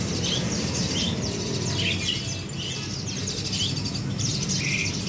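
Many caged birds chirping, short high calls overlapping every half second or so, over a steady low background rumble.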